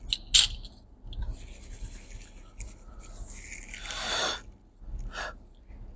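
Scratchy rubbing and wiping strokes as a laptop logic board is cleaned by hand with a tissue and brush, with one sharp click about half a second in.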